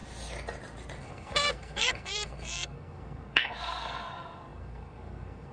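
A woman's four short pitched vocal cries in quick succession, then a sharp click and a long, breathy open-mouthed exhale as she blows out the burn of very hot sauce.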